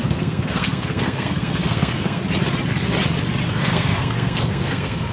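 Wind buffeting the microphone: a steady low rumble with a hiss over it, and a few faint ticks.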